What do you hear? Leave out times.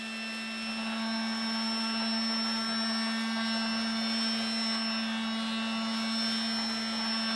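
Casdon toy Dyson V8 cordless vacuum's small battery-powered motor running with a steady high whine while it sucks up spilled foam pretend-dirt balls.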